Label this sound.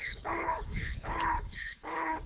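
goat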